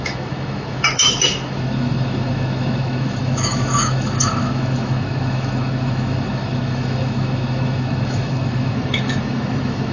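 Tea ware clinking: three sharp clinks close together about a second in as cups and glassware are handled, then a brief soft pour of tea, over a steady low hum.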